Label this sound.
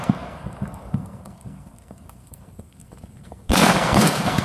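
revolver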